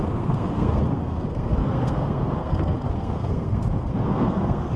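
Strong wind buffeting the microphone: a loud, unbroken, gusting rumble with no speech over it.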